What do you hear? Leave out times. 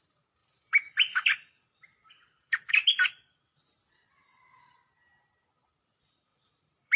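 Stripe-throated bulbul singing: four short phrases of quick notes, in two pairs.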